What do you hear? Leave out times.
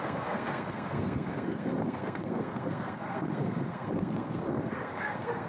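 Wind buffeting the microphone outdoors.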